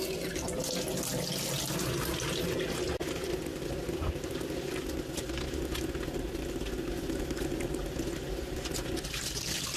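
Water tap running into a stainless steel sink, splashing steadily as hands are rubbed and rinsed under the stream.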